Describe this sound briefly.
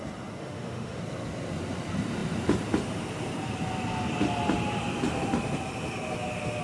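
Hapi-Line Fukui 521 series two-car electric train drawing in and running past close by, its rumble growing steadily louder.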